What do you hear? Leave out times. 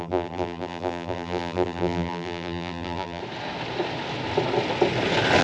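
Electric scooter towing a small trailer over an asphalt road.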